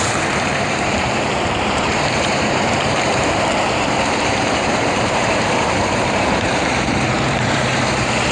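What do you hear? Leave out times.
Water pouring over a low concrete spillway into the pool below: a steady rushing.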